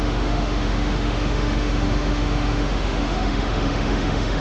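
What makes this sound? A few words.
crane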